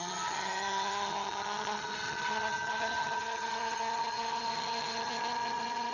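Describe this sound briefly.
Brushed universal motor of an Amica AWI510LP washing machine, wired straight to mains (live through a brush into a field coil, out to neutral) with no speed control.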